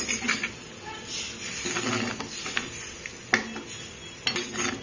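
Metal ladle stirring a wet chayote curry in a pan, scraping and clinking against the pan several times.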